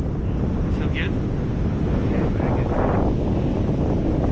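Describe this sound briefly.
Wind rushing over the microphone of a pole-mounted camera on a tandem paraglider in flight: a loud, steady rush weighted toward the low end, with no breaks.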